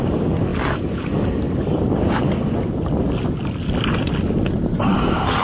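Wind buffeting the microphone over lapping water, broken by short splashes of a hooked fish thrashing at the surface. A longer, louder splash comes near the end.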